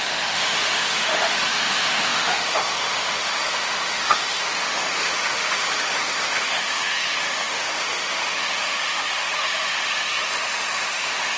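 Aerosol can of butane freezer spray hissing in one long steady spray onto a K-type thermocouple, chilling it well below freezing.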